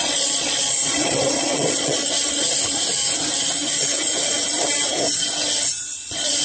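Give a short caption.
Oscillating multi-tool buzzing steadily as its triangular grinding pad scrubs across rusty steel, a high-pitched drone with a harsh scraping hiss.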